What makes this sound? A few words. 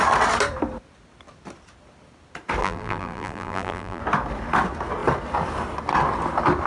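packaging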